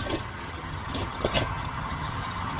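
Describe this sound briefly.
Scattered metallic clicks and clinks of spanners working a brass regulator adapter tight onto the valve of a refillable LPG gas bottle.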